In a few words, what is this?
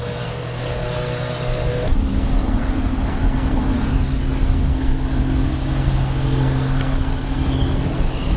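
engine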